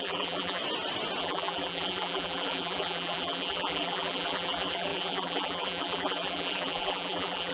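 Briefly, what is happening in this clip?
River water rushing steadily over rocky ledges: a constant, even wash of sound.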